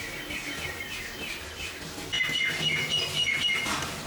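Small birds chirping in quick runs of short high notes, faint at first and louder in the second half.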